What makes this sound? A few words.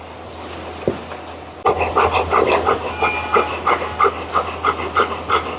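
dog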